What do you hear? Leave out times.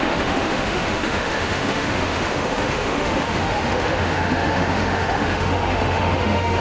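Malwa maize thresher running steadily while shelling corn cobs: a constant low hum under a dense, even mechanical noise.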